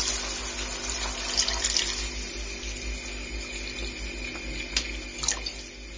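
Chicken broth poured from a glass jar into a frying pan of browned chicken pieces: a steady splashing stream of liquid that grows fainter about two seconds in as the stream thins.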